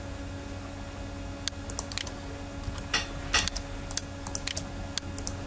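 Computer keyboard keystrokes: a run of irregular key clicks starting a little under two seconds in, as a command is typed, over a steady low hum.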